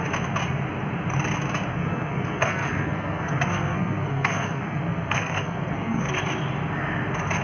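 Serrated vegetable peeler scraping the skin off a raw apple in short, irregular strokes, about one or two a second, over a steady low hum.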